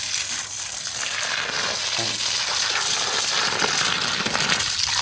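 Water from a garden hose spraying onto leafy plants and soil: a steady hiss that grows a little louder about half a second in.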